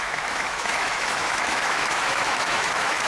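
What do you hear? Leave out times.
Audience applauding.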